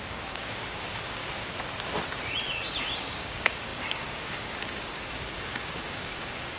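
Cord being wrapped and pulled tight around a wooden pole by hand: faint rustling with a few small clicks, the sharpest about three and a half seconds in, over a steady outdoor hiss.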